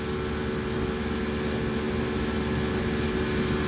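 Motorboat engine running steadily while the boat is under way, with a continuous rush of wind and water.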